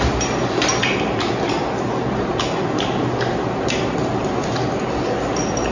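Chopsticks clicking and tapping against a small porcelain bowl while eating: a scattering of light, sharp clicks, several about half a second in and more through the middle, over a steady background noise.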